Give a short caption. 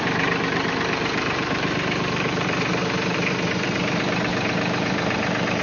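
Branson 3510H compact tractor's diesel engine idling steadily.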